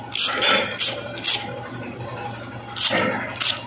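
Crisp deep-fried potato fritter (aloo nashta) crunching and crackling as a fork works into it: a quick run of sharp crunches in the first second and a half, then a couple more near the end. The crisp sound is the sign that the fritter is fried golden and crunchy right through.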